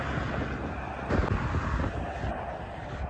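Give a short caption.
Steady noise of heavy multi-lane highway traffic passing below: tyre hiss and engines of many cars and trucks.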